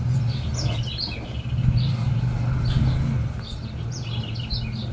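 Small birds chirping repeatedly, in quick clusters about a second in and again past four seconds, over a steady low hum.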